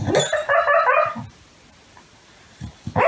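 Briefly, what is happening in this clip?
A Staffordshire bull terrier vocalising.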